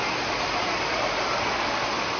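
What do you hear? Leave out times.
Steady rush of running water at a water-park splash pool.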